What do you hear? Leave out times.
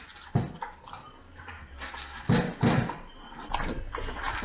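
Pug puppy eating dry kibble from a bowl: scattered crunching, with several sharp clacks as the bowl knocks against the wall and floor.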